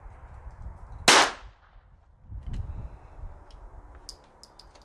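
A single shot from a .22 rimfire Stevens New Model No. 40 pocket rifle, one sharp crack about a second in. Near the end come several light metallic clicks as the single-shot tip-up action is opened to reload.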